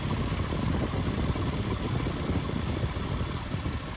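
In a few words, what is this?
truck engine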